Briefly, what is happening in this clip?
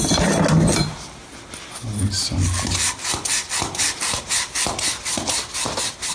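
Tools and parts being handled during a heating repair.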